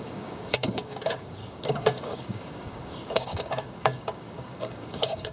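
Irregular sharp metallic clicks and clinks of a wrench and hand working a small nut on the throttle-cable bracket of a carburetor linkage, snugging it down.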